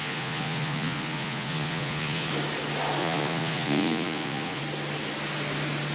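Water poured from a metal hammam bowl splashing over a person's body, against a steady rushing hiss and a low steady hum.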